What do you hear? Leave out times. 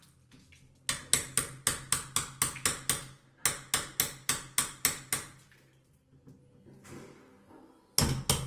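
Small hammer striking a hacking-out knife to chip old putty out of a wooden door rebate.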